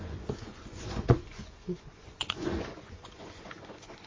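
Paper and card being handled and pressed together on a craft table: soft rustling and small clicks, with one sharp tap just over a second in and a few quick clicks about halfway through.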